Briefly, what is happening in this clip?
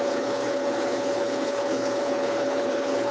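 Steady drone of ice-plant refrigeration machinery running, with a constant humming tone over an even mechanical noise.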